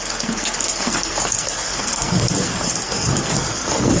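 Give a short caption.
Steady heavy rain falling.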